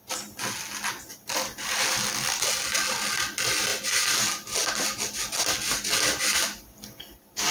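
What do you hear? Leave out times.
Sharpie-inked wooden popsicle stick rubbed along the joint between a plywood fin and a model rocket body tube, in long scratchy strokes with short pauses between them.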